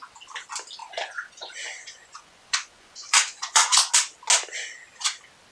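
A dog feeding at stainless steel bowls: a run of sharp clicks and clatters, with a louder quick flurry of knocks about three to four seconds in.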